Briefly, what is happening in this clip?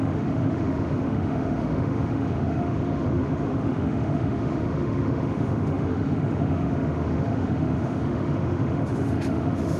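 Heavy diesel engine running steadily, a constant drone heard from inside a truck cab.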